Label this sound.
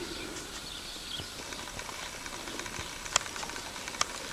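outdoor ambience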